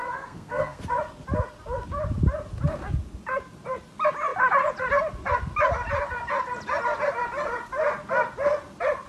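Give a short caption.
Hunting hounds baying on the trail, giving tongue in fast runs of yelping barks while working a scent.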